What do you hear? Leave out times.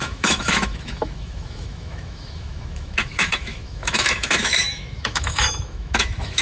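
Metal serving plates and spoons clinking and knocking as they are handled and set down, in several short clusters of clinks.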